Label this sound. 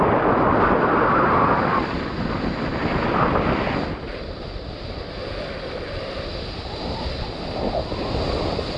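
wind noise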